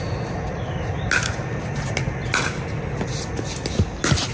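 Pickleball paddles hitting a plastic pickleball in a rally: sharp pops, two about a second apart, then three in quick succession near the end.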